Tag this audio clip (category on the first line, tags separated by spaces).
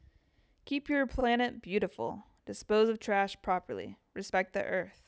Speech > Solo speech
EarthCare DontLitter PublicService PSA ProtectNature EcoFriendly KeepItClean